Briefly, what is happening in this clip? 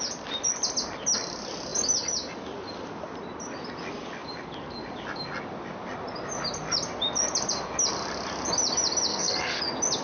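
A small songbird singing repeated phrases of high, quick chirps and rapid trills.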